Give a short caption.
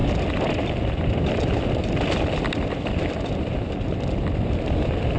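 Mountain bike riding down rocky singletrack: a steady rumble of tyres on loose stone and wind on the microphone, with scattered sharp clicks and knocks from the bike and stones.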